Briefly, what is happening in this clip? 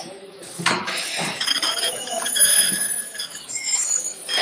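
Factory-floor clatter from mask-making machinery: repeated sharp clicks and knocks, with short high beeping tones that come and go. Indistinct voices sound in the background.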